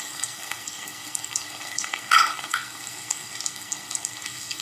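Aloo bhujia dough strands frying in hot oil in a kadai on a low flame: a steady sizzle with scattered small crackles and pops. Two sharper clicks stand out about half a second apart near the middle.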